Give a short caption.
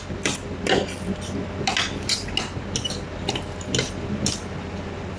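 Spoons and forks clinking and scraping against plates and bowls while eating.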